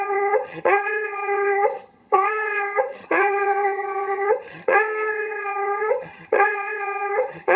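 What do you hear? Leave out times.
Beagle-basset hound whining in short rising whimpers.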